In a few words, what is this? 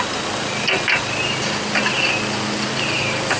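dipstick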